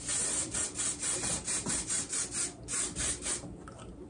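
A hand-pumped spray bottle being squeezed rapidly to mist braided hair: a quick run of short hissing spritzes, about four a second, with a brief pause near the end before the spritzing starts again.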